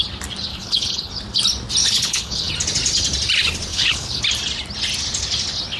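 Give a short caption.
Eurasian tree sparrows chirping: many short, high chirps come thick and fast and often overlap.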